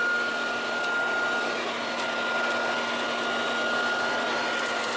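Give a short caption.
Branco BSA 800C 2000 W electric leaf blower-vacuum running in vacuum mode, sucking up leaves: a steady motor whine over rushing air.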